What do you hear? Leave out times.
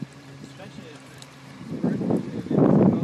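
Indistinct talking from people nearby, with no clear words.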